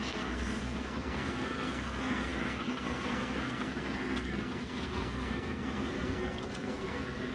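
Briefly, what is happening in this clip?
A concrete mixer running steadily, a constant rattling drone, under the wet scrape of an aluminium straightedge being drawn back and forth across freshly poured concrete to level it.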